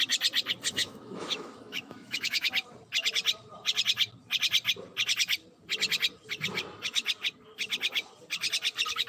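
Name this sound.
myna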